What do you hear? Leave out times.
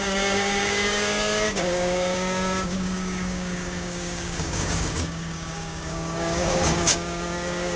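In-car sound of a Gen3 Spec Racer Ford's engine pulling hard out of a corner.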